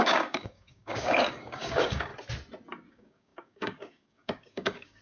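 A timber board sliding and scraping across a workbench top, then a scatter of light clicks and knocks as bench dogs are set into the bench holes and the board is pushed up against them.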